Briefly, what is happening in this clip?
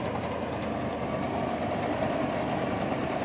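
Al Ghazi tractor's diesel engine running steadily while working a wheat reaper, gradually growing louder.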